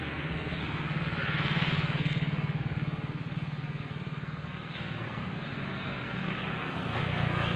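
Road traffic: a motor vehicle's engine running with a steady low hum, swelling in loudness around two seconds in and again near the end as vehicles pass.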